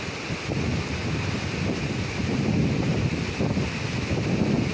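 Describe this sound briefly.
Brown floodwater rushing and churning over a dam spillway: a loud, steady roar of turbulent water.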